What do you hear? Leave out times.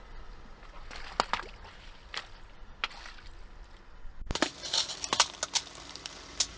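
A car tyre slowly rolling over and crushing objects: plastic bottles of liquid splitting and squirting, a plastic candy toy cracking, and a watermelon bursting.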